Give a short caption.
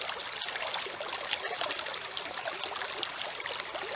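Shallow stream running over pebbles and rocks: a steady, even trickling and splashing of water.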